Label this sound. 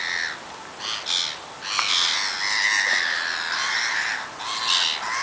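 bird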